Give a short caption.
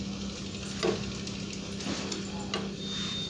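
Small scattered clicks and taps as fingers handle an amplifier IC and the thin wire leads of resistors and a capacitor, about six in all.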